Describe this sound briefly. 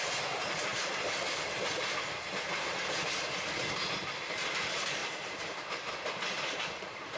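Container freight train's wagons rolling past close by, wheels clattering over the rail joints.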